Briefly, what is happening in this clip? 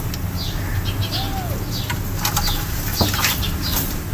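Small birds chirping over and over in the background above a steady low hum.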